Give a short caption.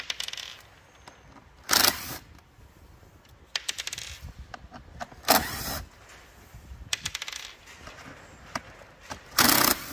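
Cordless drill-driver spinning out T20 Torx screws from the plastic back of a car door card, one after another.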